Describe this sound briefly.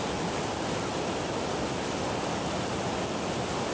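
Fast-flowing creek water rushing steadily: an even, unbroken wash of sound.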